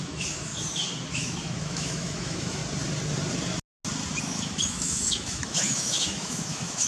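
Outdoor ambience with a steady low hum. After a brief dropout about halfway through, a quick series of short, high-pitched animal chirps and squeaks follows.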